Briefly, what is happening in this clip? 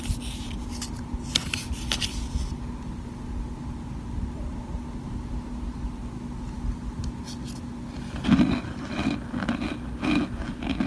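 Plastic spoon scraping and crushing baked cornstarch powder and chunks against a glass bowl, giving bouts of dry, crunchy crackling.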